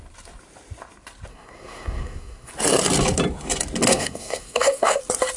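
A spoon stirring, scraping and clinking in a bowl of melted herb butter, starting about halfway through, with a few sharp clinks near the end.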